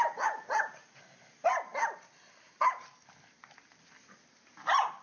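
Boston Terrier barking in play at lawn sprinklers, in short groups: three quick barks, then a pair, then a single bark, and one more near the end.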